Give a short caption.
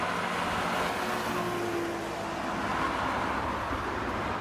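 A car passing close by on the road.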